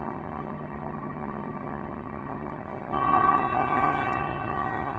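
Horn of a distant 3ES5K 'Ermak' electric locomotive hauling a freight train: one steady blast of about two seconds, starting about three seconds in, over a steady rushing background.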